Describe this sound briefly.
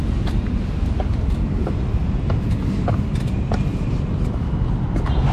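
Bicycle being ridden: a steady low wind and road rumble on the microphone, with scattered light clicks and rattles.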